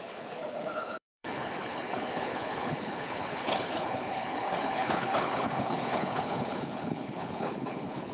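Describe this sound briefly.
Milan trams running on street track, their steel wheels squealing and clicking in a rapid run over rail joints and switches.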